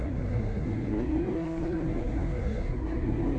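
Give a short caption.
BMW M3 rally car's engine, heard from inside the cabin, driven hard on a stage: the note climbs under full throttle and drops back at each gearshift and for corners.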